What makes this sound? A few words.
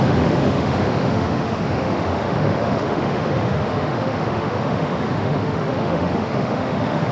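ocean waves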